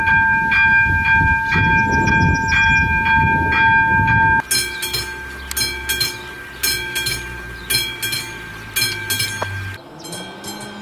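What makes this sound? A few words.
level crossing bell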